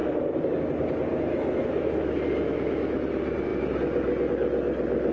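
A car engine idling steadily close by, a loud, even, rapid exhaust pulse.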